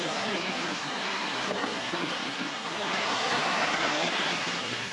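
Ocean surf breaking and washing up the beach, steady and loud, with wind buffeting the microphone.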